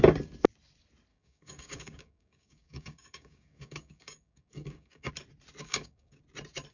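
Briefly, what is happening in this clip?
Small hand wire brush scrubbing rust off a rusty pipe cutter.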